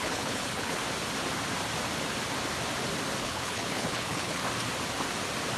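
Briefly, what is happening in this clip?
Steady, even rush of a small rocky forest stream tumbling over rocks in a cascade.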